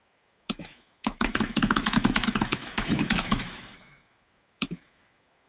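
Typing on a computer keyboard: one keystroke, then a quick run of keystrokes lasting about two and a half seconds, then a single keystroke near the end.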